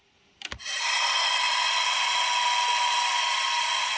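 ESU sound decoder in a Piko class 612 railcar model playing its train-brake-release sound through the model's small speaker: a couple of clicks about half a second in, then a steady hiss of escaping compressed air as the brake is released.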